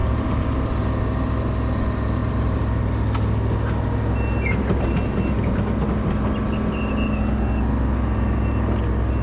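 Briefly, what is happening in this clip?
Engine of a heavy machine running steadily.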